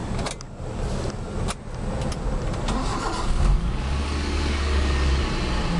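A few clicks, then the Maruti Suzuki Zen's four-cylinder petrol engine is started: it cranks and catches about four seconds in, then idles steadily. This is the first start after the distributor was resealed and the plug wires refitted, and the owner judges the ignition timing right.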